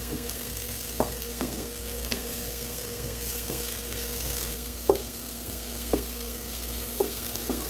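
Chopped onions sizzling in hot oil on a flat dosa tawa, with a wooden spatula scraping and tapping against the griddle about once a second as they are stirred.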